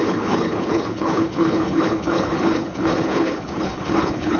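Working machinery running with a rhythmic mechanical clatter, about three knocks a second, over a steady hum.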